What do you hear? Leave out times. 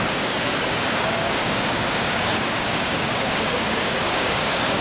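Kjosfossen waterfall, a large volume of white water falling down a rock face: a loud, steady rush.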